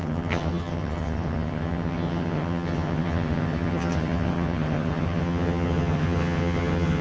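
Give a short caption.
Wind rushing over a cycling action camera's microphone, mixed with road noise and city traffic.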